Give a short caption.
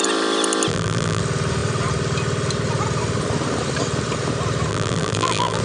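An engine running, its sound changing abruptly a few times.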